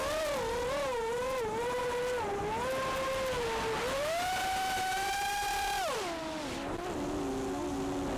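Cobra 2204 2300kv brushless motors and propellers of an FPV racing quadcopter whining with the throttle, heard from the onboard camera with wind noise. The pitch wavers, climbs and holds high from about four seconds in, drops sharply about two seconds later, then climbs again near the end.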